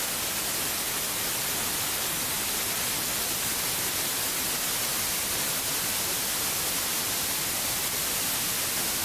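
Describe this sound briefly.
White noise test signal: a loud, steady, even hiss that does not change.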